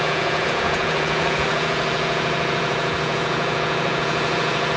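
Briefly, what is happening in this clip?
Diesel engine of a mobile crane running steadily as it lifts a load.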